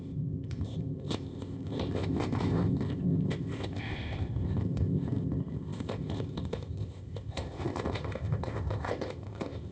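A small cardboard perfume sample box being handled and opened by hand: scattered clicks, taps and paper rustling and tearing as the flap is worked open.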